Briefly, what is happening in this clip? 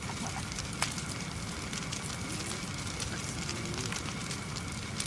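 Wood fire crackling.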